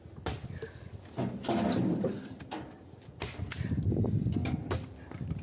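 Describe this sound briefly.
Bellota axe chopping pine branches: about six sharp knocks at uneven intervals.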